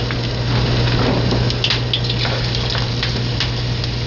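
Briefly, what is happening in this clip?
Spoonfuls of corn fritter batter dropped into shallow hot oil in a frying pan.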